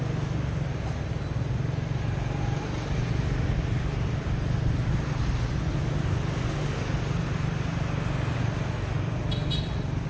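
Steady street and riding noise from a camera moving along a busy road among motor scooters: a low rumble of wind and engines, with two short high horn beeps near the end.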